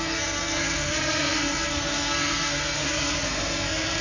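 DJI Mini SE quadcopter hovering on Master Airscrew Stealth propellers: a steady multi-tone propeller hum.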